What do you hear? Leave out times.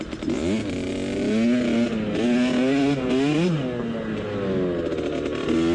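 Kawasaki dirt bike's engine running at speed under the rider, its revs climbing and dropping again and again as it accelerates and eases off.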